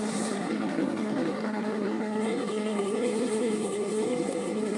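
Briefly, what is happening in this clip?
Fishing trawler's engine running steadily under way, a deep even drone, with water rushing along the hull. The sound dips in loudness a couple of times.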